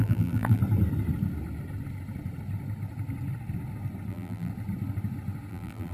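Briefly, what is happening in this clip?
Underwater scooter running.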